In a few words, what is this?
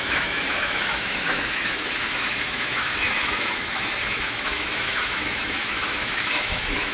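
waterfall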